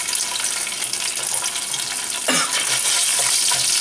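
Sichuan fava bean paste (doubanjiang) frying in hot oil in a pan, a steady sizzle, while a spatula and spoon stir it; the paste is being cooked until fragrant. One sudden sharp sound comes about halfway through.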